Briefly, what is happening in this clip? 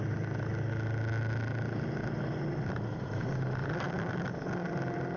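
Car engines running at highway speed under heavy wind and road noise.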